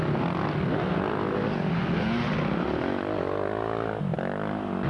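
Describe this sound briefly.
Several enduro dirt bike engines revving hard as the bikes climb a muddy slope, their pitches rising and falling over one another.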